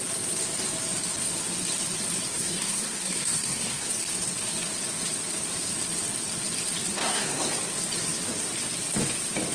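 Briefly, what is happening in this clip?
Chicken pieces pan-frying in oil in a stainless steel wok with garlic, spring onion and chili, being browned: a steady sizzle with a few sharp pops.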